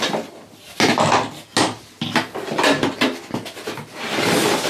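Plastic toy playset pieces knocking and clattering together, with cardboard rustling, as the parts are pulled out of their box. The sounds come in irregular bursts with a few sharp knocks, and a longer stretch of rustling near the end.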